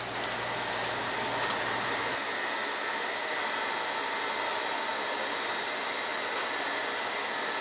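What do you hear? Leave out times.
Steady rushing noise of blowing air.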